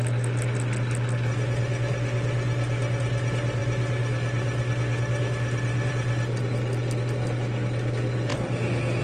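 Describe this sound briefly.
Metal lathe running with a steady low hum while an acme thread is single-point cut on the spindle, the tone shifting slightly a few times as passes change.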